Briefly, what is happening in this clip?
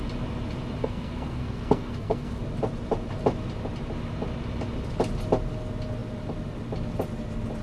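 Scania P360 truck running steadily on the road, a constant engine hum over a low rumble, with frequent irregular knocks and rattles.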